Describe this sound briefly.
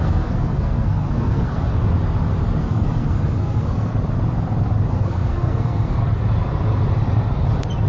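Road traffic of motor scooters and cars crossing a railway level crossing at low speed, their engines running in a steady low rumble.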